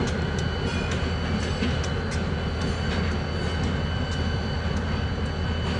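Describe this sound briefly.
CSX four-axle diesel locomotives rolling slowly past with their engines running, wheels clicking steadily over rail joints.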